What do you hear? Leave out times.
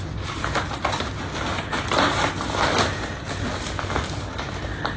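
Plastic zip-top bag crinkling and rustling as it is handled, in scattered strokes.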